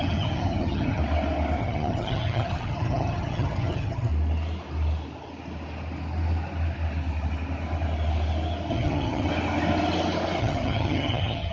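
Heavy diesel truck engines pulling at low speed through a sharp bend, a deep pulsing rumble that eases to a steadier, quieter run near the end.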